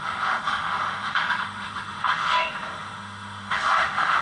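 Model LMS 8F steam locomotive's DCC sound decoder playing standing-engine sounds through its small speaker: irregular hissing and rustling noises every second or so over a steady low hum.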